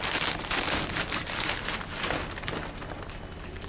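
Polythene bag crinkling and rustling as the outer bag is pulled off the inner fish bag, the crackle thickest in the first two seconds and thinning after.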